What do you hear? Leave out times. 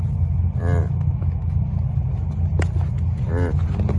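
Cattle bawling: two short cries.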